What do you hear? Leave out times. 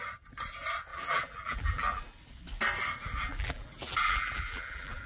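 Glass tea glasses and a metal tray clinking and rubbing as they are rinsed in a plastic basin of water.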